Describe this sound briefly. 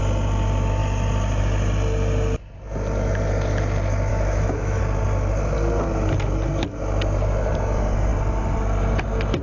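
John Deere 320 skid steer loader's diesel engine running steadily under work.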